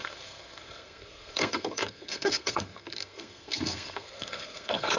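Wooden field gate and its metal latch being handled: irregular clacks and rattles, the loudest near the end.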